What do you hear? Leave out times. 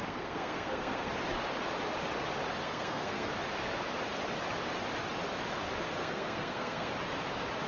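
Fast creek water rushing over rocks and small rapids, a steady, unbroken sound.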